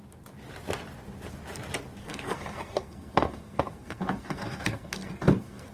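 Clear plastic Magna-Tiles magnetic building tiles clacking as stacks of them are set down and snap against each other: a series of sharp clacks, the loudest about five seconds in.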